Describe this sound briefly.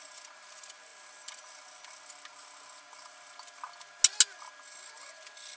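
Hand sanding of a guitar's bare wooden body and neck.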